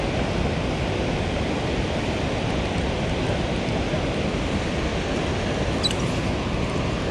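Steady rush of water pouring through a dam's open spillway gates and churning in the tailwater below, an even, unbroken noise.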